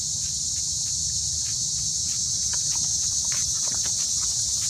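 Steady high-pitched drone of a summer insect chorus, with faint irregular tapping of steps on asphalt.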